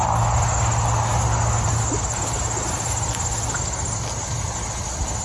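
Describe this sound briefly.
Crickets chirping steadily as a high, even trill.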